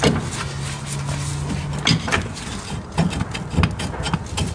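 Scattered metal knocks and clicks as a Daewoo Matiz's front steering knuckle and hub are worked loose and pulled away from the strut bracket, the sharpest about two seconds in.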